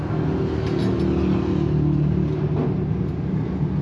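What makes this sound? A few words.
tractor engine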